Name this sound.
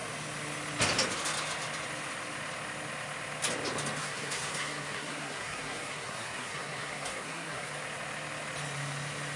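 truck engine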